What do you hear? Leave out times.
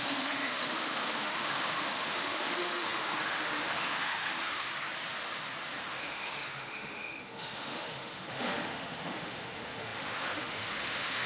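A 1973 MP 73 rubber-tyred Paris Metro train arriving at a station platform, its motor whine falling in pitch as it slows to a stop, with clicks as it comes to rest.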